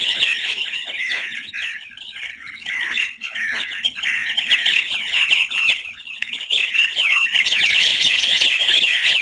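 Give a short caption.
A dense chorus of small birds chirping and twittering, many calls overlapping.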